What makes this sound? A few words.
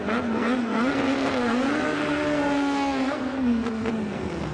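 race car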